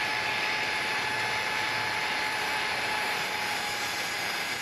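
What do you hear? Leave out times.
Small bird chirps.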